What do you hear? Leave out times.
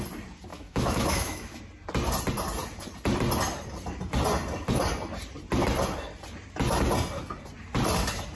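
Boxing gloves punching a Metal Boxe heavy bag.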